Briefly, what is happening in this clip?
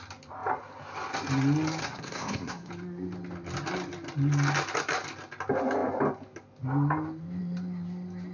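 Kitchen tap running into a sink, with clinks and knocks of pots and utensils.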